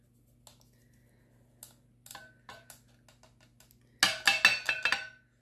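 A few faint taps, then about a second of loud clinking and clattering against a glass measuring jug as the dry ingredients are tipped in and a spatula goes into the batter.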